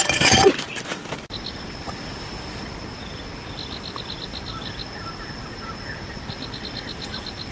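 A brief loud clatter at the very start. Then frogs calling in two short trains of rapid high pulses over a steady high-pitched insect trill.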